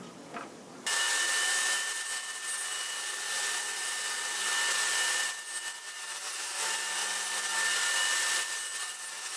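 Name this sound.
table saw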